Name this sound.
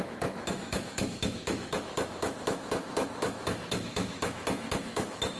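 hammer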